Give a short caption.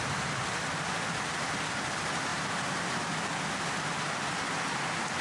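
Heavy downpour: rain falling hard and steadily on standing water and wet ground, an even hiss that does not let up.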